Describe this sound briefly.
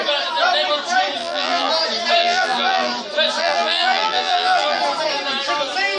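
A group of people praying aloud at the same time, many voices overlapping into a continuous babble with no single voice standing out.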